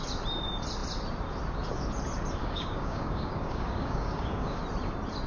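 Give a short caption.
Birds chirping and calling now and then, including several short, level high whistles, over a steady low background noise.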